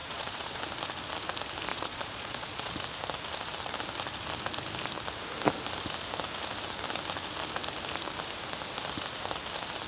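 Steady rain falling on the leaves and floor of a forest, a dense hiss of fine drops, with a single sharper click about five and a half seconds in.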